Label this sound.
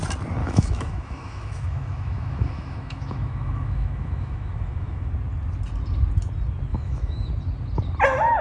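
compound bow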